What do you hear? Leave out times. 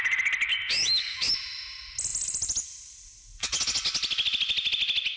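Cucak ijo (green leafbird) calling: fast rattling trills and a few quick rising whistles in short phrases, with brief pauses between them.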